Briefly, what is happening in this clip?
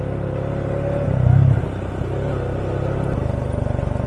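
Single-cylinder engine of a 2015 Suzuki Gixxer 155 motorcycle running steadily while riding.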